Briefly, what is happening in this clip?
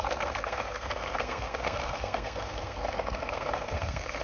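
Tenspeed 9522-3 RC car's motor and gears running: a steady, noisy mechanical buzz whose loudness rises and falls slightly.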